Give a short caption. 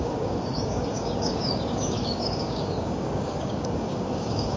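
Small songbirds chirping and twittering in scattered short, high calls.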